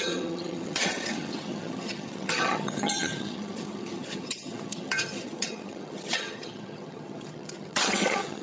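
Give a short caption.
Hammer blows on a steel socket set against the old front wheel bearing in a Proton Saga FLX steering knuckle, driving the bearing out.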